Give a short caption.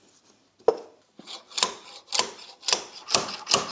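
Hand work on a motorcycle brake caliper at the bench: scattered light clicks and taps of metal parts.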